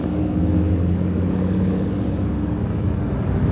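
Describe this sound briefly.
Several cars cruising slowly past in traffic, engines at low revs with a steady exhaust drone.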